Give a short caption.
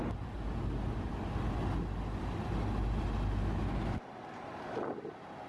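Wind buffeting the camera microphone on the deck of a moving ferry, over the rush of the ferry's churning wake. The sound changes abruptly a few times where the shots are cut together.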